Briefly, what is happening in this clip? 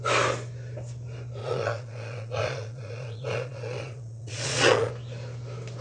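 A man breathing hard under exertion during one-arm kettlebell cleans and squats.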